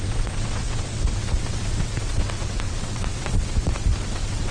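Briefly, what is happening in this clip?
Steady low hum with faint, irregular clicks and pops: background noise of an old film soundtrack.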